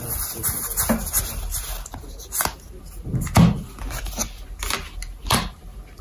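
Pokémon trading cards handled by hand: a faint rustle of cards sliding against each other as they are sorted, then a few sharp card taps and flicks as cards are set down on the table, the loudest about three and a half seconds in.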